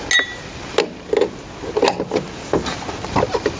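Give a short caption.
Hand wrenches clinking and tapping against steel hydraulic hose fittings as the fittings are turned and tightened, in scattered sharp metal clicks with a few short muffled sounds in between.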